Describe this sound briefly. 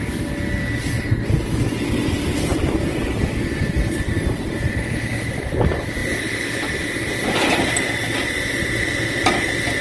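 Flatbed tow truck running steadily, a constant low hum with a steady high whine over a hiss.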